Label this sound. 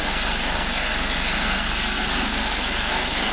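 helicopter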